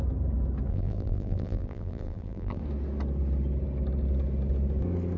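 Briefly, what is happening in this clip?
Car engine and road noise heard from inside the cabin while driving.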